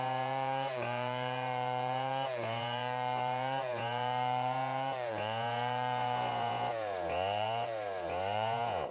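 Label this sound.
chainsaw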